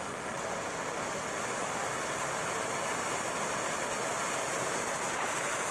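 Ground firework fountain burning, a steady spraying hiss that slowly grows stronger, with a faint crackle near the end.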